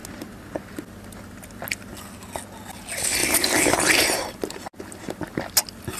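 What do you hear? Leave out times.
Close-miked biting and chewing of juicy watermelon: a run of sharp, wet crunches.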